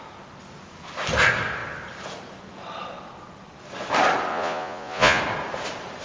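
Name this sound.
uniform snap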